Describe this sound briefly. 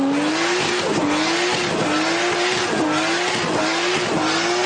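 Toyota Supra engine held at high revs through a burnout.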